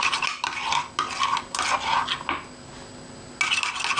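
Metal utensil beating thick oat batter in a cup, clicking against the cup several times a second. The strokes slow and break up, stop for about a second, then start again fast near the end.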